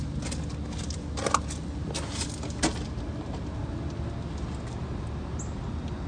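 A few footsteps crunching on gravel, mostly in the first half, over a steady low rumble.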